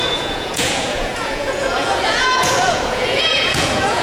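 Volleyball being struck, two sharp smacks about a second in and near the end, over faint chatter of players and spectators.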